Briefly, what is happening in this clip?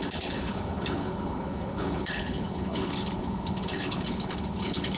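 CNC 3D wire bending machine running as it forms car seat spring wire: a steady electric hum under irregular metallic clicks and clanks.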